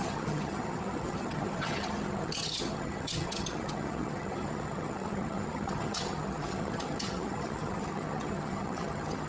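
Small cardboard box being handled and its seal sticker cut with a snap-off utility knife: irregular clicks, taps and scrapes, the loudest cluster about two and a half seconds in, over a steady low hum.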